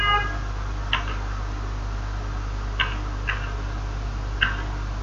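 Computer mouse clicking four times, single sharp clicks at uneven gaps, over a low steady electrical hum. A brief pitched sound comes just at the start.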